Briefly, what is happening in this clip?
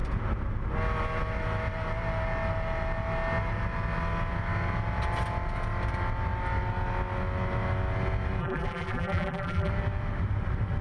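Spec Miata race car's four-cylinder engine heard from inside the cockpit, pulling hard with its pitch rising and falling through the gears.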